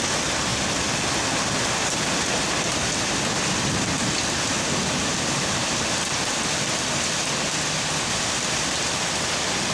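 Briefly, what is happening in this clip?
Hail falling hard on parked cars and pavement: a dense, steady patter of many small hits.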